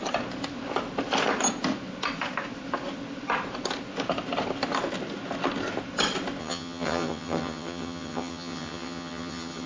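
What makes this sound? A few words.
chain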